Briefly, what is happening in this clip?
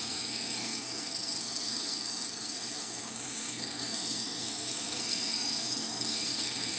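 A 3000-grit diamond wheel on a water-fed cabbing machine, with a tiger eye cabochon on a dop stick held against it: a steady wet, hissing grind over a low machine hum.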